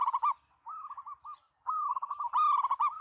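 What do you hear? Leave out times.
Zebra dove (perkutut) cooing.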